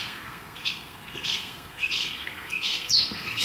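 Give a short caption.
Wild birds calling at dawn: scattered chirps and sharp, high whistles that sweep downward, mixed with clicks.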